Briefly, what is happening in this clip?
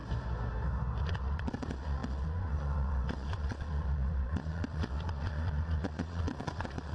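Aerial fireworks going off in a dense barrage, shells bursting in quick succession amid continuous crackling.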